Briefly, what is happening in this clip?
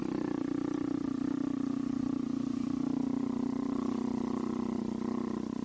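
Leopard making a loud, steady, rumbling growl-like purr while its head is rubbed, a sign that it is enjoying the petting.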